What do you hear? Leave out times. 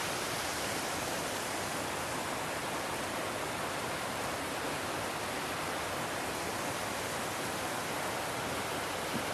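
Steady rush of water from a small cascading creek, a shallow stream tumbling over mossy rocks.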